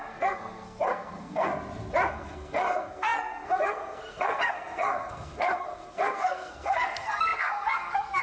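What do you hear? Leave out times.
Hunting hounds giving tongue in the woods, a rapid run of repeated, overlapping barks and yelps: the cry of scent hounds on a chase.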